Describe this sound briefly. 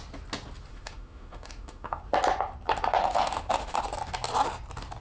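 Utility knife blade cutting through a thin clear plastic bottle, which crinkles as it is handled.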